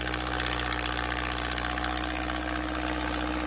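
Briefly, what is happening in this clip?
Farmtrac 6055 tractor's diesel engine idling, a steady even drone that holds the same pitch throughout.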